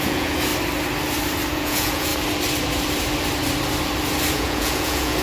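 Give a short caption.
Steady background room noise of a shop, with a constant low hum running under it.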